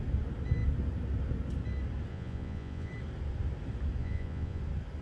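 Friedrich VRP packaged heat pump running just after start-up, its inverter-driven compressor and fan giving a steady low rumble. A short high beep repeats about every 1.2 seconds over it.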